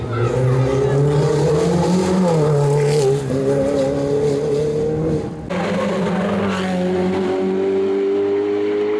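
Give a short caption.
Ferrari 488 Evo's twin-turbo V8 race engine under hard acceleration, its note repeatedly climbing and dropping through gear changes. The sound breaks off and restarts abruptly several times.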